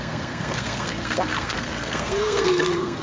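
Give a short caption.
Swimming pool water sloshing and lapping as a person wades down the steps into the pool, over a steady background hiss.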